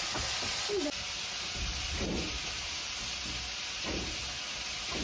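A steady hiss, with a few faint fragments of children's voices.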